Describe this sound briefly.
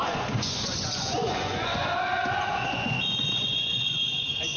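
Basketball being played on a wooden court in a large echoing sports hall: a basketball bouncing, short high-pitched sneaker squeaks, and players' voices calling out.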